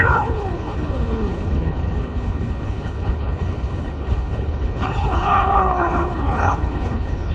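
Gray cat giving two long, drawn-out angry yowls at a hand reaching to touch it. The first falls steadily in pitch over about two seconds; the second, about four and a half seconds in, wavers for about two seconds.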